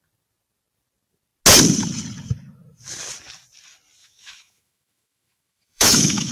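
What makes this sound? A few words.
rifle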